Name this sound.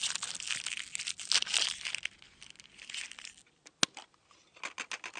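film wrapper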